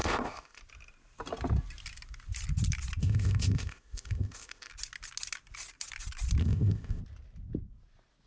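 Aerosol spray paint cans hissing in bursts as paint is sprayed onto a stencil, mixed with crackling clicks and recurring low rumbles. The sound falls away near the end.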